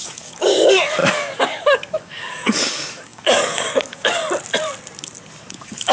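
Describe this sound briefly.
A toddler's short vocal sounds: babbling grunts and squeals in several brief bursts.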